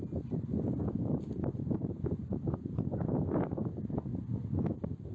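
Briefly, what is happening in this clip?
Wind buffeting the microphone in gusts: a low rushing rumble that swells and dips irregularly throughout.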